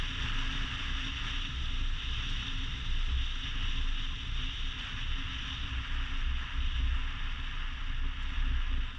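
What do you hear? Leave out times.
Vehicle driving up a gravel road.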